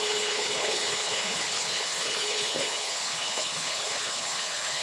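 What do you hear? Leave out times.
A 1998 Numatic WV370 wet-and-dry vacuum cleaner runs steadily while vacuuming a hard floor: a loud, even rush of suction air over a steady motor whine.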